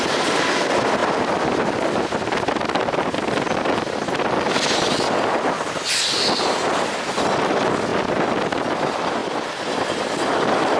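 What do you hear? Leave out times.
CSX double-stack intermodal train passing.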